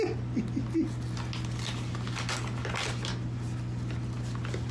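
Paper envelope being torn open and a card slid out, with short bursts of crinkling and tearing that die away about halfway through, over a steady low hum.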